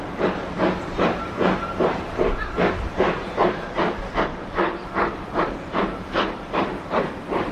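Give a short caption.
BR Standard Class 2MT 2-6-0 steam locomotive, a two-cylinder engine, working hard as it pulls a train away.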